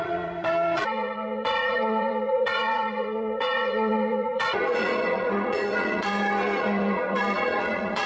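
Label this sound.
church bell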